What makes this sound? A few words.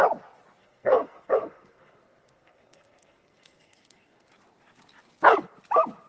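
dog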